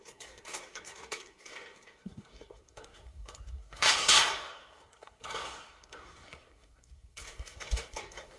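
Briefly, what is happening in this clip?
Irregular clicks, knocks and clatter of hands working on a light fixture's sheet-metal housing and cover plate.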